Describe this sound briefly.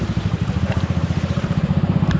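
Small motorcycle engine running steadily as it rides along a flooded street.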